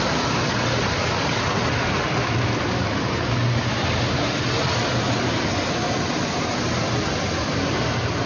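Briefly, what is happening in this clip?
O-gauge model trains running on Lionel three-rail tubular track: a steady rushing rumble of wheels and motors on the metal rails, with a low steady hum underneath.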